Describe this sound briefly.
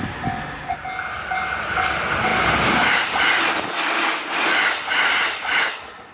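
JR East E531 series electric train passing at about 125 km/h: a loud rushing.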